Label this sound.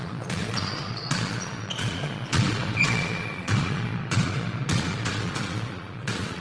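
basketball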